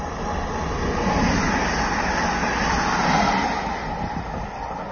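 Electric multiple unit passing close at speed: a rushing of wheels on rail that swells as it approaches, is loudest about three seconds in, then begins to fade as the train goes by.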